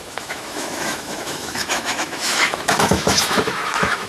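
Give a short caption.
Rustling and handling noises close to the microphone.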